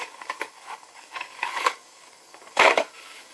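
Small cardboard advent-calendar box being handled and opened: scattered rustling and scraping, then a single sharp snap about two and a half seconds in, the loudest sound.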